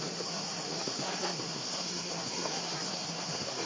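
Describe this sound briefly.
Small lake waves lapping and splashing, with a steady high hiss underneath.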